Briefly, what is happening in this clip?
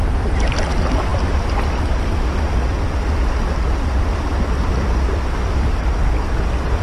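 Steady rush of water from river rapids, with a low rumble beneath it.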